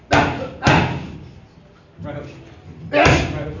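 Punches landing on leather focus mitts: two loud smacks about half a second apart near the start, a lighter hit a little after two seconds in, and another loud smack past three seconds in, each ringing briefly in the gym.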